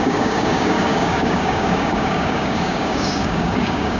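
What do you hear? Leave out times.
A train running along the track.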